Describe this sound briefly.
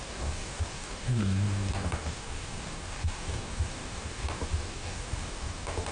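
Computer mouse clicking.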